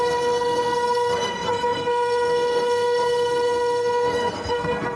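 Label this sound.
train horn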